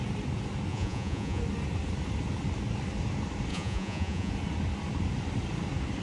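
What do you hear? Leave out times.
A steady low drone of a motor, with a few faint clicks over it.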